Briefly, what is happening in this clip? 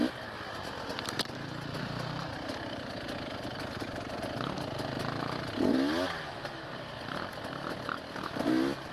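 Dirt bike engine revving up and down as the throttle is worked along a tight woods trail, its pitch rising and falling again and again, with scattered short knocks.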